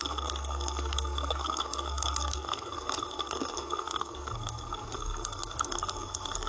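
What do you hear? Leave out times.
Heavy rain pattering on a car-mounted camera and car body during a drive, the drops landing as many small ticks, over the low rumble of the car and wet-road noise.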